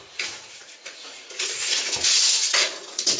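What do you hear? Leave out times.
A plastic window board in its protective film being handled and stood upright.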